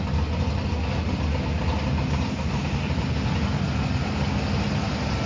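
A vehicle engine idling nearby with a steady low rumble.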